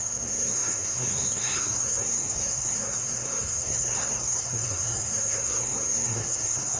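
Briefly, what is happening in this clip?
Chorus of crickets and other night insects.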